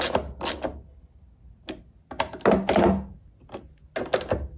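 Small ratchet clicking in short runs as a socket snugs down the nuts on a lawnmower's air filter base plate. There are three runs of rapid clicks with short pauses between them.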